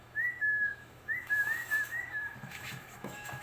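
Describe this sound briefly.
Pocket bully puppies whimpering: a long run of short high whimpers at much the same pitch.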